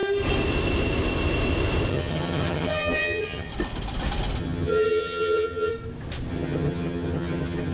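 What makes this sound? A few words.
train horn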